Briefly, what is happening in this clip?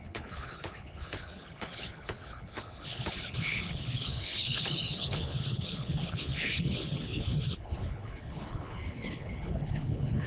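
Hand-sanding the groove of a steel sword blade: abrasive rubbing back and forth along the metal.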